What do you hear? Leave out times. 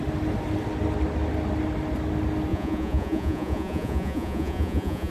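Metrolink bilevel passenger coaches rolling slowly past along the platform: a steady rumble of wheels on rail with a steady low hum.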